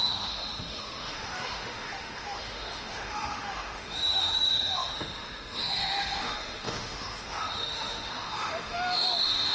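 Referee whistles blowing about five short blasts, each half a second to a second long, over the babble of voices echoing in a large tournament hall.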